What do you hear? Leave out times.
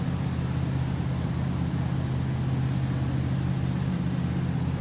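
Fishing boat's engine running steadily.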